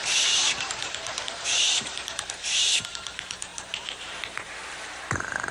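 Telephone clicks and taps on the line: a quiet run of small sharp clicks between short hissing bursts, then a louder click near the end followed by a brief tone.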